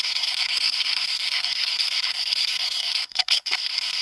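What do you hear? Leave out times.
Spirit box radio sweep.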